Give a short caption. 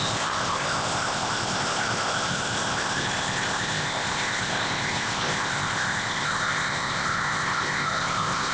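Steady rushing outdoor ambience, an even hiss like running water or distant city traffic, with a few faint wavering whistled notes.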